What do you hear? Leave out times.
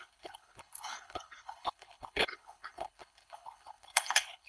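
Wet, sticky clicks and squishes of fingers and chopsticks mixing fried tofu pieces into batter in a bowl.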